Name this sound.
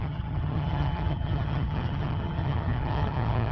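fire truck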